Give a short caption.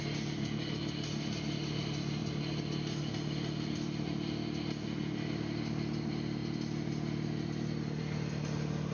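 Inboard engine of a 2006 Centurion T5 wake boat running steadily at wakesurf towing speed, with the rush of its churning wake underneath.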